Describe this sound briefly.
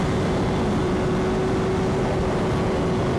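Straight-piped BMW S1000RR inline-four engine running hard at about 120 mph, with wind rushing past.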